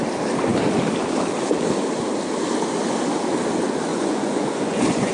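Sea surf washing steadily against the shore, with a sharp click about one and a half seconds in.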